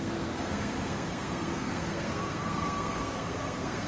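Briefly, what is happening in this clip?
Horizontal hydraulic baler compressing cotton fiber, running with a steady machine hum.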